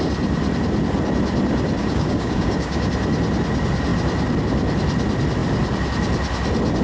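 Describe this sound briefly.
CSX GE diesel-electric locomotive idling while standing still.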